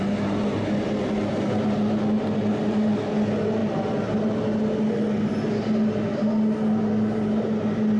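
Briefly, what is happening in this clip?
Kyotei racing boats' two-stroke outboard engines running flat out together, a steady high drone.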